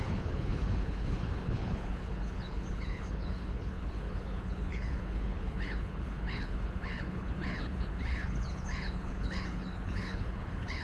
Sunny ambiance into the park, and a fast pace of trains passing in the station of Østerport.
København, Denmark, April 2019